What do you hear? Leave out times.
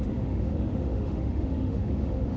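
Jet airliner cabin noise: a loud, steady low rumble of engines and airflow heard from inside the cabin, broken by two brief dropouts.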